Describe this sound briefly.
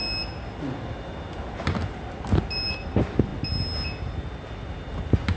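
Beeping from a hand-held induction cap sealer used to seal engine oil bottle caps.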